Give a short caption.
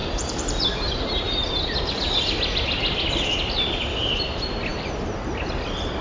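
Several songbirds singing over one another in a continuous forest chorus of high chirps and trills.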